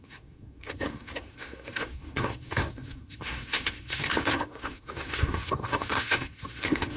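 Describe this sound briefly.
Plastic model-kit sprues and small parts being handled.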